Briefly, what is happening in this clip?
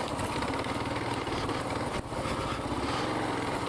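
Kawasaki KLR650's single-cylinder four-stroke engine running steadily under load as the bike climbs a rocky dirt hill.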